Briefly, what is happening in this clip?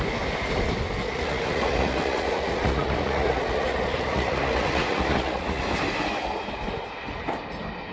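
WAP4 electric locomotive's horn sounding as an express train passes on the adjacent track.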